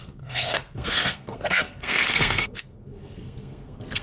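Hands folding and pressing a white cardboard mailer box into shape, with about four scraping rubs of palms and card sliding against card in the first three seconds, then quieter handling near the end.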